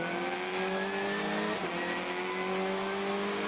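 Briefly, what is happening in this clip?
Renault Clio Cup race car's engine heard from inside the cockpit, pulling hard under full throttle.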